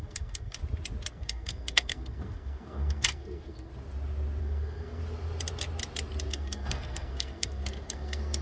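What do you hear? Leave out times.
A ratchet wrench clicking in quick bursts while he works on fasteners in the engine bay.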